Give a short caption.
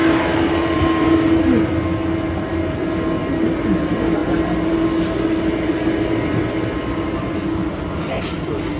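Electric KLIA Transit airport train pulling into the platform and standing at it, with a steady electric whine and hum from the train.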